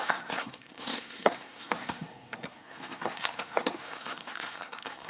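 A 2014-15 Upper Deck Trilogy hockey card box being opened by hand: scattered crinkling and rustling of the wrapping and cardboard, with light clicks and taps and a short lull about halfway.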